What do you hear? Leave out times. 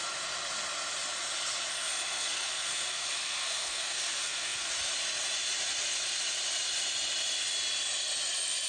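Airbus EC135 T2+ helicopter's twin turboshaft engines and rotor running on the ground, a steady high turbine whine over a loud rushing noise.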